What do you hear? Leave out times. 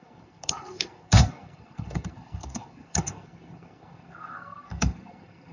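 Computer keyboard being typed on: irregular keystrokes in short runs.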